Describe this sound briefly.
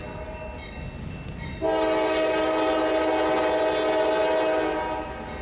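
Norfolk Southern freight locomotive's multi-chime air horn sounding a series of long and short blasts as the train approaches a crossing.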